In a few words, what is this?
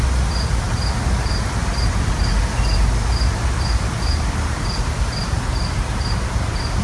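cricket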